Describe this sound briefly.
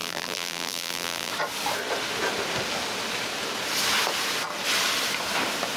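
Food sizzling in a hot wok while a metal ladle stirs it, with repeated irregular clanks and scrapes of the ladle against the wok.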